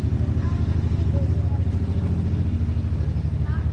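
An engine or motor running steadily: a loud low hum with a fast, even pulse.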